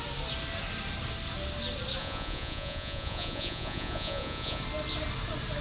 黎孝公園, Da’an Dist., Taipei City - Morning in the park
Group of elderly people doing aerobics, Falun Gong, Bird calls, Cicadas cry